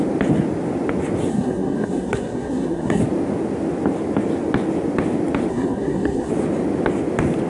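Chalk writing on a chalkboard: a faint run of light, irregular taps and short scrapes as symbols are written, over a low steady room hum.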